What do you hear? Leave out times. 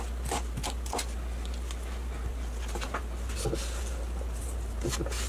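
A knife chopping green vegetable strips on a wooden cutting board: irregular runs of sharp knocks, over a steady low hum.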